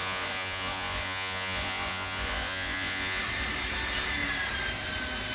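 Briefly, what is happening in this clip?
Table saw running and cutting a chamfer along the edge of a hardwood decking board: a steady motor whine over the hiss of the cut, its pitch wavering slightly.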